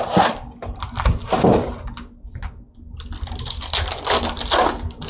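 Plastic trading-card pack wrapper crinkling and tearing as it is ripped open by hand, in short crackly spells with a sharp crackle about one and a half seconds in, a brief lull, then denser crinkling in the second half.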